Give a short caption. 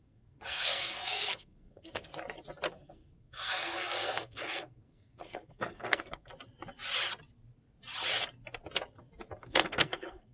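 Freshly sharpened and stropped Spyderco Para 3 Lightweight folding knife slicing through a sheet of lined notebook paper in a sharpness test.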